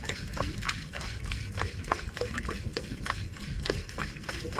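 Water lapping and splashing against the hull of a small fishing boat at sea: many small irregular splashes over a steady low rumble.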